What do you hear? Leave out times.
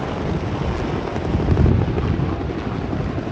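A formation of military helicopters flying overhead.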